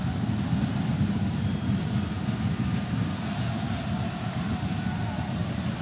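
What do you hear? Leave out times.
Stadium crowd noise at a football match.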